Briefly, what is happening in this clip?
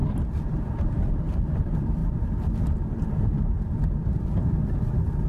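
2003 Ford Thunderbird's 3.9-litre V8 pulling the car under hard acceleration, heard from inside the cabin along with road noise. Scan data shows the engine running lean at high load, with fuel trims climbing toward 30%.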